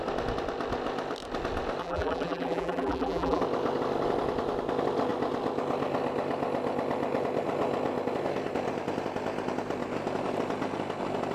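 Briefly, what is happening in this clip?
Swiss Kraft SK1800 suitcase generator's engine running steadily, giving no voltage at its socket.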